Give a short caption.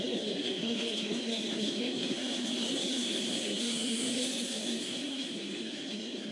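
Freight train's tank cars and covered hoppers rolling past on the rails: a steady rumble and rattle of steel wheels, with faint rapid clicking at times.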